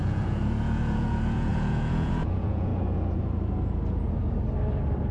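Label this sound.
ATV engine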